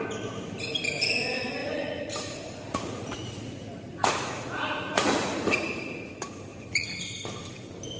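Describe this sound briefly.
Badminton rackets striking a shuttlecock during doubles rallies: sharp cracks at irregular intervals, echoing in a large hall, with players' voices calling out between shots.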